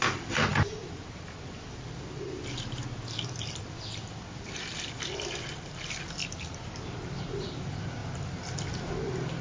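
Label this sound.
liquid pouring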